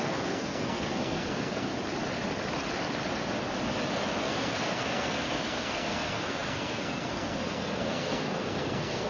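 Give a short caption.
Sea waves breaking on the shore.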